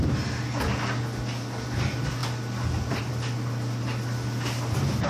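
Knocks and bumps of a person climbing onto and sitting on a running washing machine, over the machine's steady low hum; near the end a louder scuffing bump.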